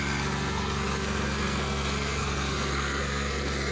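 Tractor's diesel engine running steadily at a constant speed, a deep, even drone, while pulling a loaded soil trolley.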